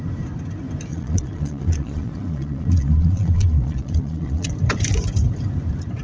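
Car driving slowly over a rough, cracked lane, heard from inside the cabin: a steady low rumble of tyres and engine with scattered clicks and rattles, several of them together about four and a half seconds in.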